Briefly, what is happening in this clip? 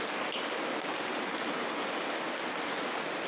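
Steady forest hiss with scattered sharp ticks, like drops falling on leaves; no pigeon call is heard.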